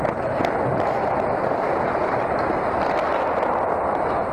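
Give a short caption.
Ice hockey play heard close at the goal: a steady scraping rush of skates on the ice, with scattered sharp clacks of sticks and puck.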